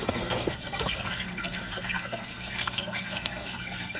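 Scissors cutting slips from a paper sheet, with paper handled and rustled: faint soft snips and rustles, a couple of short clicks, over a low steady hum.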